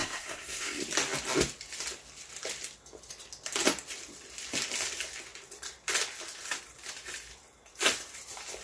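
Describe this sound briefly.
Plastic shipping mailer and its packing being torn open and handled: irregular crinkling, crumpling and tearing with many sharp crackles.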